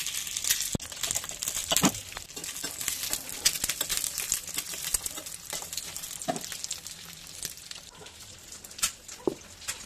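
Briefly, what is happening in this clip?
Boiled eggs sizzling as they fry in hot oil in a pan, a steady hiss with scattered clicks of a utensil touching the pan.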